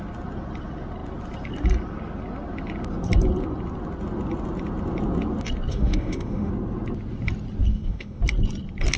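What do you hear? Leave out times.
A car driving on a road, heard from inside the cabin: a steady low road rumble with frequent light clicks and low thumps over it.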